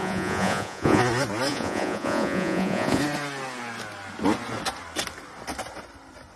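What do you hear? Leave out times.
Dirt bike engine revving up and down in repeated bursts as the bike is ridden up over rocks.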